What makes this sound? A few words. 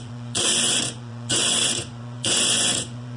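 toy train car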